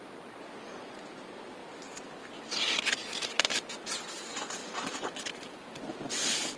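A paperback picture book's page being turned by hand: soft paper rustles and light clicks about two and a half seconds in, then a short swish of a hand sliding across the paper as the new spread is pressed flat. The sound is faint.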